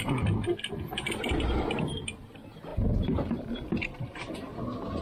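Fishing reel ratcheting in quick irregular runs of clicks, with a short pause just before the middle, over a low rumble on the boat.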